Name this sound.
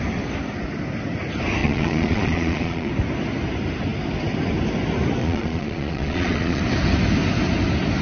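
ocean surf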